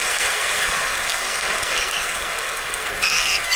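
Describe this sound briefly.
Water birds calling.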